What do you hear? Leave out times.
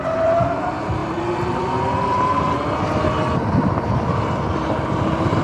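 Electric dirt bike's motor whining in several pitches at once while riding.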